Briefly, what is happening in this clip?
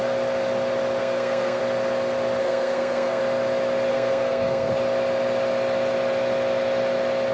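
Vacuum cleaner motor running with a steady whine through the hose wand.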